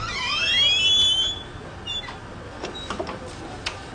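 A door creaking open: a high squeal from the hinges that rises in pitch and levels off after about a second and a half, followed by a few faint clicks.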